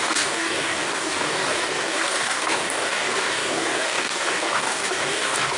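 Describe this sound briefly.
Shallow stream trickling steadily over stones, with a few sharp clicks and splashes as large oyster shells are rinsed and rubbed by hand in the water.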